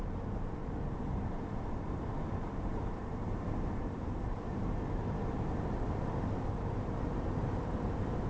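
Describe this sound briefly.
Suzuki Address 110 scooter's single-cylinder engine running at a steady cruising pace, picked up by a camera mounted on the scooter, with road and wind noise under it.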